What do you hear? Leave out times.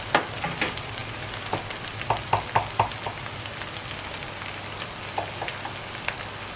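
Diced pork and candied winter melon filling sizzling as it is stir-fried in a granite-coated nonstick pan, with a spatula clicking and scraping against the pan.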